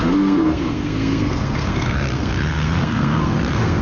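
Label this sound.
dirt bike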